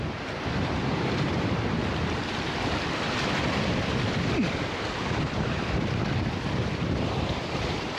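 Waves washing and breaking in the surf, with wind buffeting the microphone.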